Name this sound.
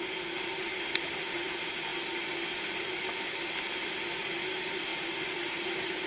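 background noise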